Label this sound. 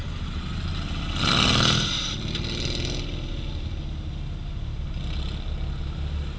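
vehicle engine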